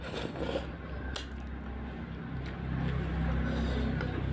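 Close-up eating sounds: chewing and wet mouth smacks from a mouthful of fish head curry and rice eaten by hand, with a sharp click about one and a half seconds in. A low steady hum comes up in the second half.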